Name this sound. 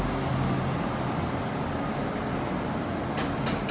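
light rail train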